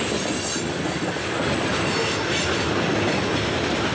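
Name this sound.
freight train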